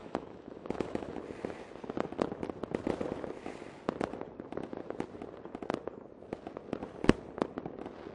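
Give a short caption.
New Year's Eve fireworks and firecrackers going off all around: a dense, unbroken run of rapid pops and bangs.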